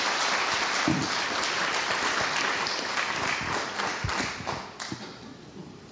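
Audience applause, dense clapping that fades out about four and a half seconds in.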